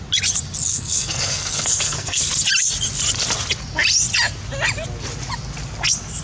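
A baby long-tailed macaque screaming in fright: a string of shrill, piercing screams, each rising and then falling in pitch, about half a dozen, the last and strongest around three and a half and six seconds in.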